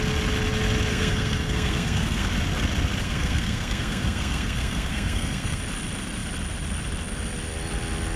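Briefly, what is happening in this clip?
1966 Lambretta SX scooter with a 225 Mugello two-stroke single-cylinder engine running under way, its note climbing slowly as the scooter gathers speed.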